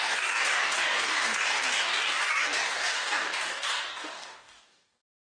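Audience applauding in a lecture hall, the dense clapping dying away about four and a half seconds in.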